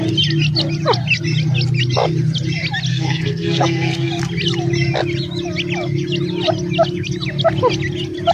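Teetar (partridge) chicks peeping: many quick high cheeps, with a few louder peeps that fall in pitch, over a steady low hum.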